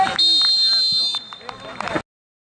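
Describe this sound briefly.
Referee's whistle signalling half-time: a brief blast.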